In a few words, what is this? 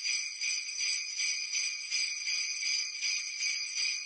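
sleigh bells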